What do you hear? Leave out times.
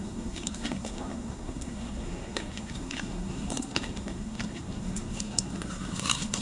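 Close-miked chewing of soft, juicy strawberry flesh.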